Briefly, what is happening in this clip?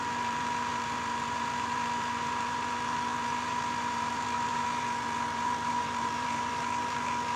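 Small airbrush air compressor running steadily: a constant motor hum with a high whine over an even hiss.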